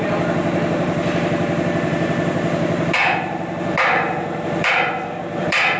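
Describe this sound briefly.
Sledgehammer blows on a freshly thermite-welded steel rail, knocking the mould off the hot weld.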